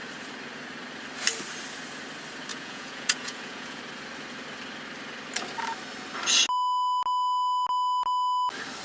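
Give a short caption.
Steady hum of a Volvo truck heard inside the cab, with a few light clicks.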